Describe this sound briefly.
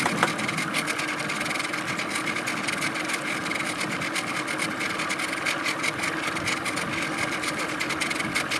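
Boat motor running steadily at idle, a constant hum with a few held tones.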